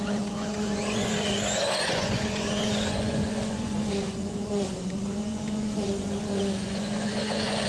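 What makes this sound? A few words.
RC car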